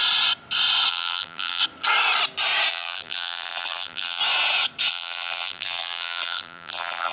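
Recorded starling calls played loud through the small onboard speaker of a bird-deterrent model plane: a run of about a dozen harsh screeches, each half a second to a second long, with short breaks between them.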